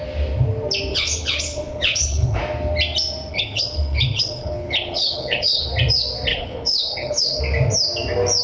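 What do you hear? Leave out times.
Caged long-tailed shrike (cendet) singing a fast, unbroken run of short high chirps and quick trills, mimicking the chirping of a Eurasian tree sparrow.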